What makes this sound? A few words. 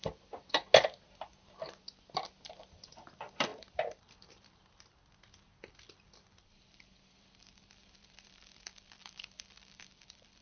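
skewers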